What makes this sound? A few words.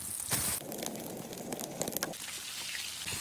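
frying fish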